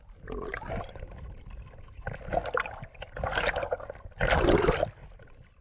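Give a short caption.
Sea water sloshing and gurgling around an action camera bobbing at the waterline, with irregular louder splashes from a swimmer.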